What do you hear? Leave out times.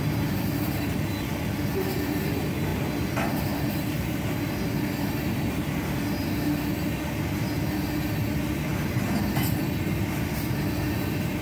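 Loaded tank cars of a unit crude-oil train rolling past at speed: a steady, loud rumble and rattle of steel wheels on the rails, with a steady tone running through it.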